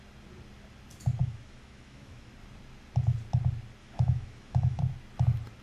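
Computer mouse button clicking: a quick double click just after a second in, then a run of about six clicks a fraction of a second apart, stepping a calendar forward month by month.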